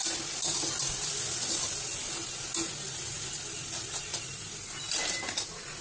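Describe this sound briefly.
Cabbage-onion pakodas deep-frying in hot oil in a steel kadai, a steady sizzle. Now and then a wire-mesh spider strainer clinks against the steel pan and colander.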